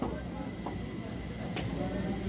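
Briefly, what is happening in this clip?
Outdoor background noise around a crowd.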